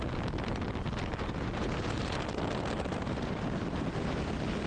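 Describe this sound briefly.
Wind buffeting the microphone and road rush of a car driving at speed, heard through an open car window.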